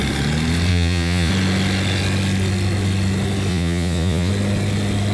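Johnson outboard motor throttled up from idle, its pitch rising over the first second, then running steadily at speed as the boat gets under way.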